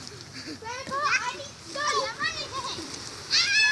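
Children shrieking and yelling in high, excited voices, several short calls in a row, the loudest a long falling squeal near the end.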